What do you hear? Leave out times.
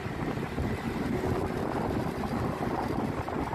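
Wind buffeting the microphone over the engine and tyre noise of a moving motor scooter, rough and uneven throughout.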